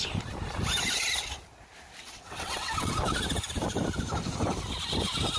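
Redcat Gen7 RC crawler's electric drive motor and geared drivetrain whining as it drives across mud. From about two and a half seconds in, the pitch rises and falls with the throttle, over a low crunching from the tyres.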